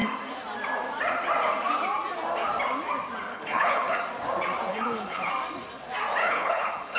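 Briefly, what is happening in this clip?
Dogs barking and yipping again and again, mixed with people talking.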